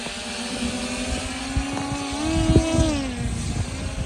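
Quadcopter drone flying overhead, its propellers giving a steady buzzing hum that rises in pitch a little past halfway and drops back about a second later. Wind rumbles on the microphone underneath.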